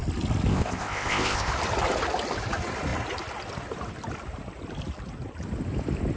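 Small lake waves lapping and washing over shoreline boulders, with a fuller wash about one and a half seconds in, and wind buffeting the microphone throughout.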